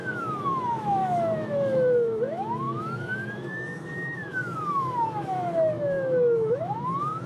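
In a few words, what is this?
police siren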